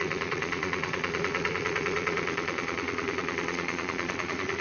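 Engine of a walk-behind baby roller (small vibratory road roller) running steadily with a fast, even chugging beat.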